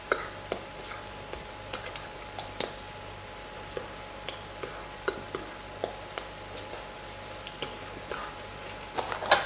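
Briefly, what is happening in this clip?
Scattered soft taps and clicks of hands and clothing as a person signs.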